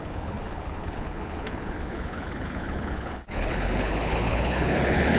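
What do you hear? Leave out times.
Road traffic heard from a bicycle.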